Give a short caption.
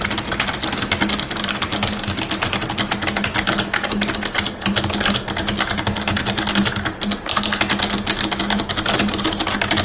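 Fast, continuous typing on a Razer Ornata V2 keyboard, whose Mecha-Membrane switches put a mechanical click part over a rubber dome. It gives a rapid patter of key clicks, like a clicky mechanical keyboard, with two brief pauses.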